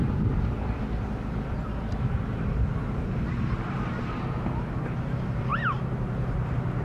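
Distant, steady low rumble of the Cessna Citation Sovereign+'s twin turbofan engines as the business jet rolls out along the runway after touchdown. About five and a half seconds in, a short chirped call rises and falls.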